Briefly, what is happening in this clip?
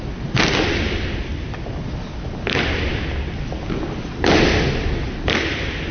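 Drill boots stamping in unison on a hard gym floor.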